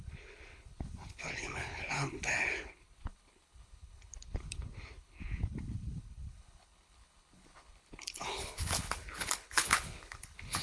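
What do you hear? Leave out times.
Crunching and rustling on rubble and broken wood debris, mixed with handling noise and some low murmured speech.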